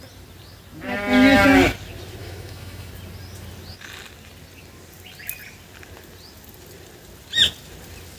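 A single bleat from a farm animal, about a second long, starting a little over half a second in. Two short bird chirps come near the end.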